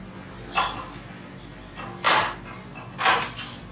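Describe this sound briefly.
A lifter setting up under a loaded barbell in a squat rack.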